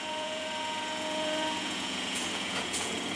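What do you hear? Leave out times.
Electric multiple unit train moving off.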